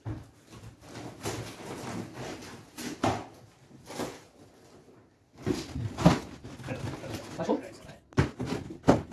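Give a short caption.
Irregular knocks, scrapes and rustles of a large cardboard box being handled on a tiled floor and its cardboard being opened, with short quiet gaps between.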